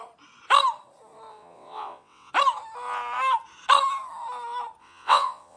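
French bulldog vocalizing in a series of drawn-out pitched calls, four in a row about a second and a half apart, each starting sharply, dropping in pitch and then holding.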